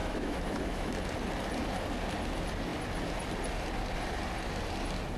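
Model trains running on the track: a steady rumble of wheels and motors, with light clicking from the cars rolling over the rails.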